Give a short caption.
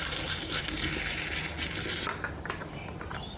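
Toothbrush scrubbing teeth.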